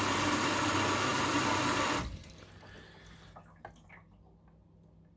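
Water rushing into a Hoover DXOA69HC3B washing machine's drum during the filling stage of its Clever Check self-test. The fill stops suddenly about two seconds in, leaving a low hum and a few faint clicks.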